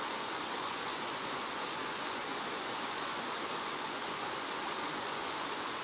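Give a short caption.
Steady rushing hiss of water flowing in a concrete irrigation canal, even throughout with no distinct events.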